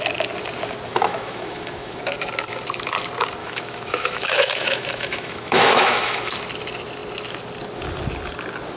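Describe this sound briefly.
Clinks and knocks of a metal cocktail shaker and glassware while a shaken cocktail is opened and poured into two glasses.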